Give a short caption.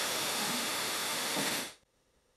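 Steady white-noise hiss, the masking noise played over the courtroom sound during a bench conference so the talk at the bench can't be heard.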